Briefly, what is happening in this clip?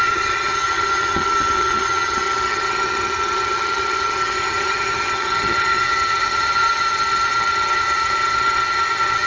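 Huanyang water-cooled CNC spindle running at constant speed on its VFD: a steady high-pitched whine with a lower hum beneath it.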